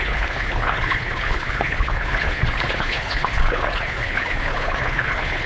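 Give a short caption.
Underwater ambience in a swimming pool, heard through an underwater camera.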